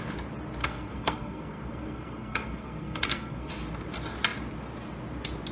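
Irregular sharp plastic clicks and taps from an Exdia fluorescence analyzer's cartridge tray being opened with its button, loaded with a test cartridge and pushed shut. A low steady hum runs underneath.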